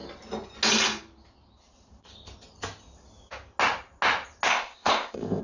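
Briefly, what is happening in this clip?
Wooden mallet knocking the axe head onto its wooden handle.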